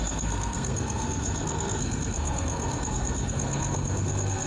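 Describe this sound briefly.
Steady, high-pitched insect trill that runs on without a break, over a low, uneven rumble.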